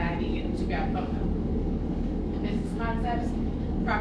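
A woman speaking, distant and hard to make out, in two short stretches near the start and about three seconds in, over a loud, steady low rumble.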